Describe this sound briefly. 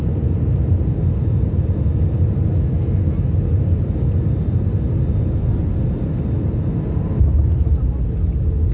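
Airliner cabin noise on landing approach: steady low rumble of the turbofan engines and airflow heard from a window seat over the wing.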